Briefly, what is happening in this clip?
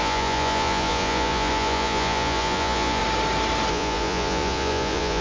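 Wet shell transport fan in a palm oil mill, driven by a three-phase electric motor, running steadily: a loud, even mechanical noise with a steady whine over it.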